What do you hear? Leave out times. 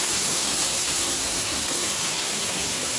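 Dolgoch Falls waterfall: falling water making a steady, dense rush that holds even throughout.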